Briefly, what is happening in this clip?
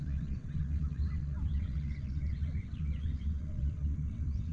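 Small birds chirping and calling around a calm lake over a steady low rumble on the action camera's microphone.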